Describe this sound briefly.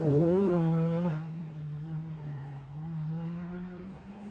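Škoda Fabia rally car at a stage start.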